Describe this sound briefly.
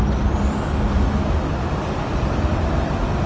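Steady low background rumble.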